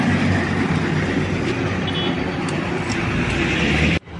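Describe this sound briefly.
Road traffic: motor vehicles passing on a busy road.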